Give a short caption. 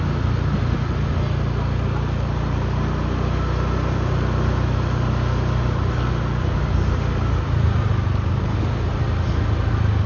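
Steady low engine hum of a motorbike running at slow, even speed, with no rise or fall in pitch.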